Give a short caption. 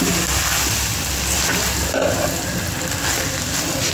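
Metal slotted spatula stirring and tossing spaghetti in a hot wok over a faint sizzle.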